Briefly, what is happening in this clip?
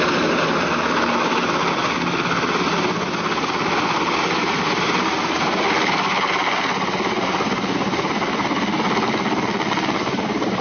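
UH-60J rescue helicopter hovering, its turbine engines and rotor running in a steady, unbroken rush of noise.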